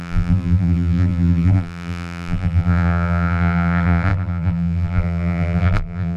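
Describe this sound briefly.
Yamaha WaveRunner engine running underway with the hull rushing over the water.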